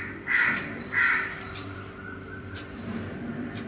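A crow cawing: three harsh caws about half a second apart in the first second and a half.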